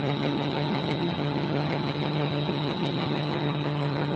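Steady, loud drone of snack extrusion line machinery running, with a constant motor hum and a thin high whine.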